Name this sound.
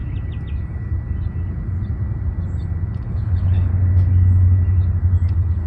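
birds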